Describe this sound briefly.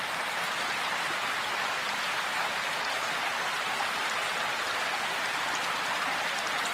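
A steady, even hiss like light rain, holding the same level throughout.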